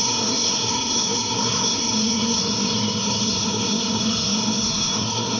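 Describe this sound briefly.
CNC vertical mini mill cutting aluminium with an end mill: a steady high-pitched spindle whine under the noise of the cut.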